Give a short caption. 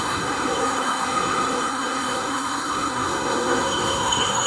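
Grinder running steadily while the flute of a steel twist drill bit is pressed lightly to the grinding wheel and moved back and forth.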